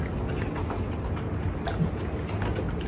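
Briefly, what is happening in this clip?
Mastiffs eating raw chicken from a shared metal bowl: wet chewing, licking and slurping, with many small sharp clicks and crackles scattered throughout.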